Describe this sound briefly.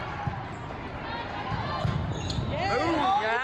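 Indoor volleyball play in a large, echoing hall: repeated sharp thuds of hands striking the ball and the ball hitting the floor. Players call and shout over a steady bed of chatter from the surrounding courts.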